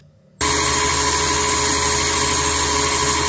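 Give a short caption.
A few sharp clicks.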